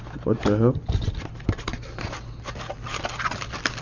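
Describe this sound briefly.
Plastic wrap and foil card packs crinkling and tearing as a sealed hobby box of trading cards is unwrapped and opened by hand and its packs pulled out, with many short irregular crackles.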